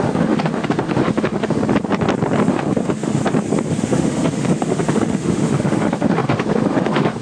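Wind rushing over the microphone on a speedboat under way, with the boat's motor and water noise beneath it. Frequent short slaps run throughout.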